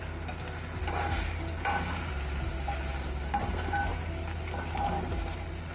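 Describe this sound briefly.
Marinated chicken pieces sizzling in a hot cast-iron pan.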